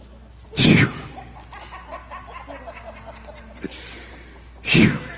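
Two short, loud breath-like blasts about four seconds apart, each dying away quickly, over faint murmuring and laughter from a congregation.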